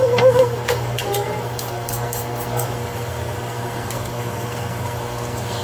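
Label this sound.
kitchen noise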